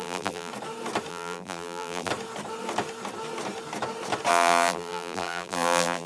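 A printer printing and feeding out a sheet of paper: a steady mechanical whirr with a rapid run of small clicks, and two louder whirring bursts, about four and a half seconds in and again near the end.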